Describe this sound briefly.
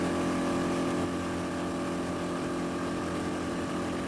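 Mercury outboard motor running at a steady speed, driving the boat along.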